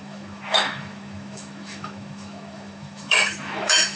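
Sharp clinks of a fork and metal dishware: one about a second in, then three in quick succession near the end, the last the loudest. A low steady hum runs underneath.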